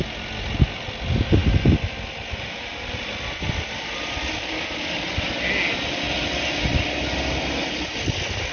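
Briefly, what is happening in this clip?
WestfalenBahn Stadler KISS double-deck electric multiple unit rolling slowly past.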